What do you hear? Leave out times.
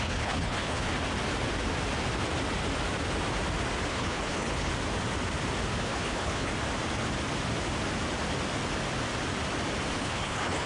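Fast, muddy stream in spate rushing and cascading over rock slabs and small drops: a steady, unbroken rush of water.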